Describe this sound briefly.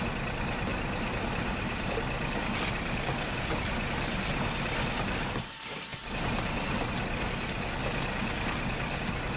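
Heavy vehicle engine running steadily and loudly, as of a truck or wheel loader.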